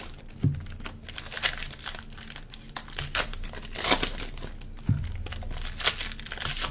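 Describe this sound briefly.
Cellophane wrappers of Prizm Cello basketball card packs crinkling and tearing as they are torn open and handled, with dense, irregular sharp crackles.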